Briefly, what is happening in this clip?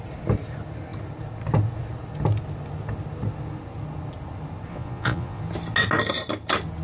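Silicone spatula knocking and scraping against a metal saucepan while thick blended broccoli soup is stirred: scattered knocks.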